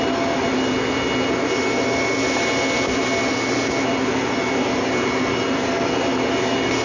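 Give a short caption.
Shark corded upright vacuum cleaner running steadily on carpet, a constant motor whine over its suction rush.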